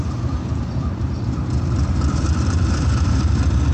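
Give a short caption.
Diesel-electric locomotive engine idling with a steady low drone.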